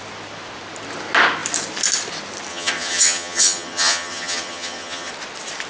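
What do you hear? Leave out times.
Small plastic model-car parts handled by gloved hands.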